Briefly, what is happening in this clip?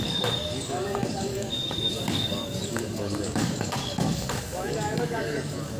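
A volleyball being struck hard by players' hands again and again during rallies: sharp smacks at irregular intervals, over a crowd chattering.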